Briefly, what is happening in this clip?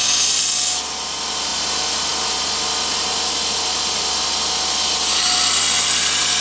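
Belt grinder running while a steel knife blade is ground against the abrasive belt.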